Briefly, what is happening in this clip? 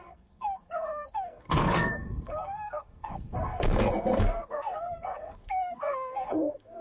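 A pack of rabbit-hunting hounds baying on a running rabbit in a string of short, yelping calls. Shotgun shots cut across it.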